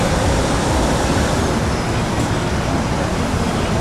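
Steady street traffic noise, a constant rumble and hiss of passing cars.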